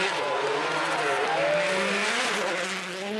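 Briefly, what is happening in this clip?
Rally car's engine revving hard as it comes through the bend.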